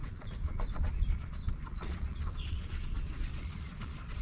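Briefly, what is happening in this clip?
Handling noise from a gloved hand working at a Vespa PX's rear turn-indicator housing and its contacts: small clicks and taps.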